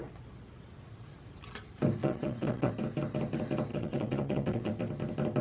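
A man's drawn-out wordless vocal noise, held on one steady pitch with a rapid flutter through it. It starts about one and a half seconds in, after a quiet stretch, and lasts about four seconds.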